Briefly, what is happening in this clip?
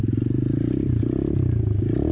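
Apollo RFZ 125cc pit bike's single-cylinder four-stroke engine running as the bike is ridden, the revs rising and falling.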